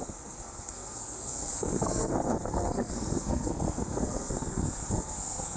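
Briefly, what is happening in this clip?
Street traffic with wind buffeting the phone microphone, a gusty low rumble that rises and falls throughout.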